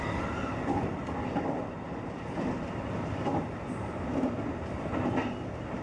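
Electric commuter train running along the track, heard from inside the car: a steady rumble of wheels on rail with irregular clicks as the wheels pass over rail joints. The sound cuts out briefly near the end.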